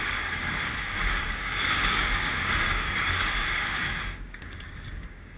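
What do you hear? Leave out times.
Skis hissing and scraping over packed snow at speed, mixed with wind rushing over the microphone.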